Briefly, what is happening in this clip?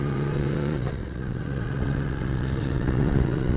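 Motorcycle engine accelerating.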